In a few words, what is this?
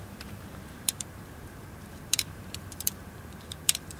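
tent gear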